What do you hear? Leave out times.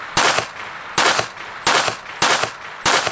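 A SIG Sauer Mosquito .22 LR semi-automatic pistol fires eight quick, evenly paced shots of Norma Tac-22 40-grain rounds, each a sharp crack with a short ringing tail. The pistol cycles through the string with no failure to eject.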